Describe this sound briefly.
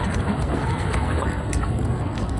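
Shallow river water flowing, with a low rumble of wind on the microphone.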